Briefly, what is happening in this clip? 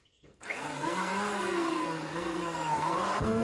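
A small electric hand planer runs and shaves the top of a rough-cut 2x4, its motor pitch wavering as the blades cut.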